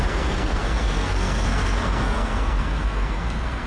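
Steady road traffic on a busy city street, with cars, vans and trucks driving past over a constant low rumble.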